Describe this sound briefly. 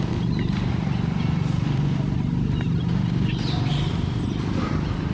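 Outdoor ambience: a steady low hum with scattered short, high chirps and squeaks.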